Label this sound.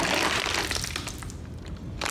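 plastic bottle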